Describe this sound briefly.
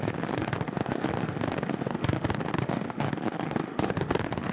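Fireworks display: a dense, continuous barrage of bangs and crackling with no pause between the bursts.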